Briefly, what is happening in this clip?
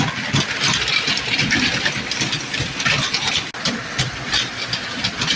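Motorized Lego trains running on plastic track: a steady motor whir with irregular clicking and clattering of the wheels over the rail joints.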